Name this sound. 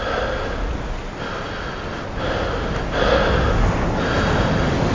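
breathing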